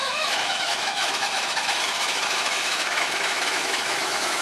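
Vintage Ahlmann wheel loader's diesel engine revving up sharply at the start, then running loud and steady.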